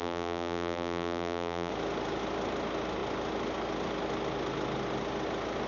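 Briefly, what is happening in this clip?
Car engine idling steadily.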